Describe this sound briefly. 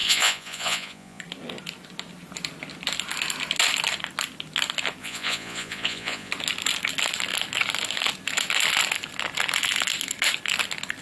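Small clear plastic bag of candy balls crinkling as it is handled, in irregular bursts.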